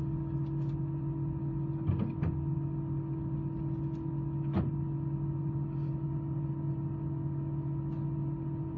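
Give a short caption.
Cabin noise inside an Airbus A320-214 taxiing, heard from a seat over the wing: its CFM56-5B engines run at low taxi thrust as a steady hum with several held tones.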